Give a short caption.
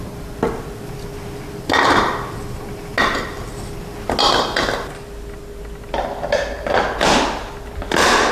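Peeled garlic cloves dropped and knocked one by one into the plastic bowl of a manual mini chopper.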